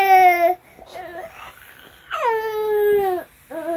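One-year-old baby crying in long wails: one trails off under a second in, another starts a little after two seconds, dropping in pitch at its start, and a third begins near the end.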